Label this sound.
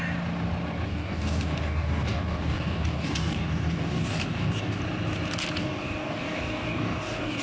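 paper pages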